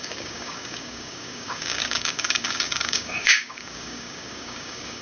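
Twist-off cap being unscrewed from a glass bottle: a run of faint clicks and crackles as it turns, then one sharp click about three and a half seconds in as the cap comes free.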